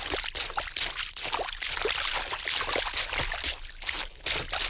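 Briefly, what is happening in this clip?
Water splashing, a dense, irregular run of small splashes without a break.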